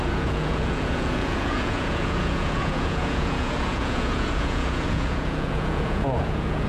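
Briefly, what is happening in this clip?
Steady low rumble of idling vehicle engines under a wash of street noise.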